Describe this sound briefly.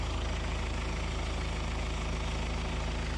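John Deere stationary irrigation engine running steadily, heard close up.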